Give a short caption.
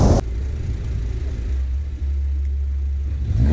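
Drag-race run.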